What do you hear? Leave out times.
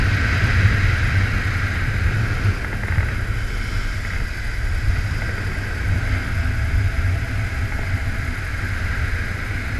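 Wind rushing over the pilot-mounted camera's microphone during a paraglider soaring flight: a steady low buffeting rumble with a hiss above it.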